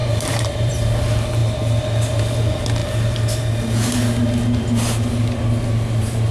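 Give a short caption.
Running noise inside an electric commuter train carriage: a steady low hum with occasional clicks and rattles, and faint tones that come and go.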